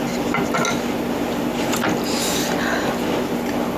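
Light clicks and taps of chopsticks and a drinking glass being handled on a wooden tray. There is a small cluster of knocks about half a second in and one sharper click about two seconds in.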